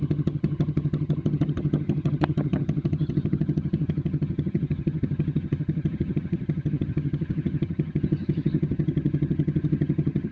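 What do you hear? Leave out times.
Honda Sonic 150R's single-cylinder four-stroke engine idling steadily through a Tridente 3Tech aftermarket racing exhaust. It is a loud, even burble of exhaust pulses, heard close to the muffler outlet, with no revving.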